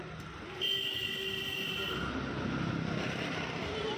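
Loud, steady motor-vehicle traffic noise on a street, with a high steady tone sounding for just over a second from about a second in.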